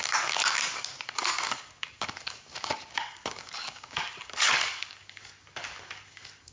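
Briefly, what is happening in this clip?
Plastic crinkling and tearing as piping bags and plastic containers are handled and opened, in irregular stretches of rustling.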